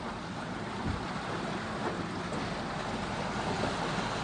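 Wind and choppy waves rushing and splashing past a sailboat's bow under sail, with wind on the microphone; a soft low knock about a second in.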